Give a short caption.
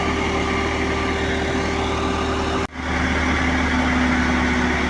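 Bucket truck's diesel engine idling steadily with a constant hum, running to power the hydraulic boom.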